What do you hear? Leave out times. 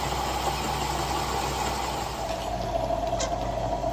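Metal lathe running, its cutting tool turning down a metal workpiece: a steady machine hum with a whine and a hiss of cutting.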